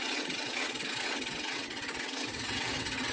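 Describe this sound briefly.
Hand winch on a Mad Dog Metalworks Nomad One receiver-hitch game hanger being cranked steadily, its ratchet pawl clicking in a fast, unbroken run as the cable hoists the weight of a deer carcass.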